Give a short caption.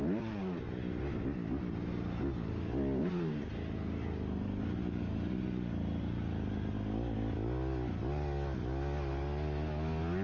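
Honda CRF150R dirt bike's single-cylinder four-stroke engine, heard from the rider's seat, revving up and dropping back again and again as the rider opens and closes the throttle and shifts gears.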